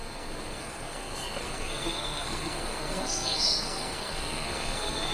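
Outdoor nature ambience: a steady high insect drone with short bird calls, a swooping call that dips and rises every few seconds and a brighter chirp about halfway through and again at the end.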